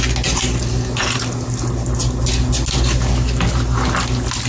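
A spoon stirring sauce-coated crawfish, crab legs, corn and potatoes in a nonstick pan: scattered soft clicks and wet squishes as shells and corn knock against the spoon and pan, over a steady low hum.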